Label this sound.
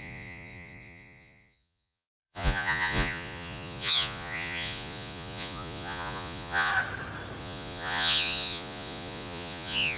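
birds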